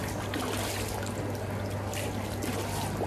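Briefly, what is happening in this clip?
Water splashing and sloshing as a crowd of catfish thrashes at the surface, snapping up thrown fish food.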